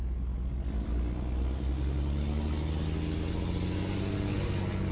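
Straight-piped Detroit Series 60 inline-six turbodiesel in a Newell motorcoach, heard from inside the cab, pulling under load about a second in and climbing steadily in pitch as the coach accelerates.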